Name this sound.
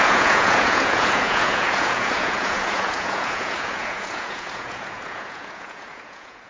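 applause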